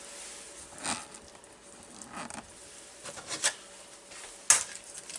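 Scattered light clicks and rustles of a camera being handled and repositioned, with one sharper click near the end.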